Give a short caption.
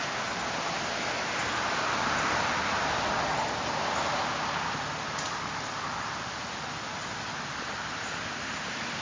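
Steady outdoor background noise.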